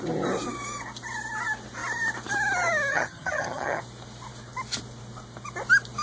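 Three-week-old Icelandic Sheepdog puppies whining: a string of high, wavering whines that mostly fall in pitch, with a short rising one near the end.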